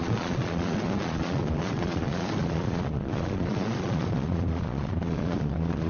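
Jet blast from a Delta Boeing 757's two engines at takeoff thrust, heard from behind the aircraft: loud, steady engine noise mixed with the blast buffeting the microphone like strong wind. It arrives abruptly and holds level.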